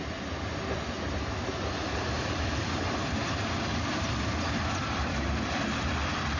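ČD class 242 electric locomotive passing at close range, its wheels rumbling on the rails. The rumble grows steadily louder as it draws level.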